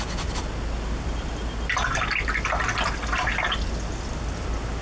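Watercolour brush rinsed in a cup of water: a quick run of small splashes and clinks against the cup for about two seconds, starting about two seconds in, after a few faint brush strokes on paper.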